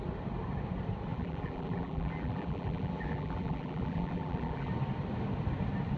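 In-cabin sound of a 2015 Audi A4 Quattro driving at speed on a wet track: a steady engine drone mixed with tyre and road noise.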